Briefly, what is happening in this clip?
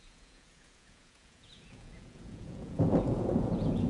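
A thunderclap.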